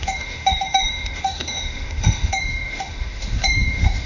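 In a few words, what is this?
sheep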